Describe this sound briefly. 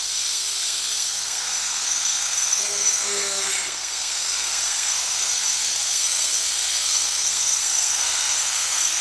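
Angle grinder with an abrasive disc cutting through the steel hood of a 1996 Jeep Cherokee: a loud, continuous whine whose pitch sags and recovers as the disc bites, with five brief dips in level as the cut is eased off and resumed.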